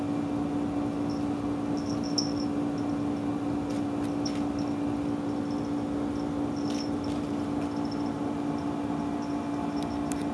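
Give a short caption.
A steady low mechanical hum, with a few faint light clicks and rustles scattered through it.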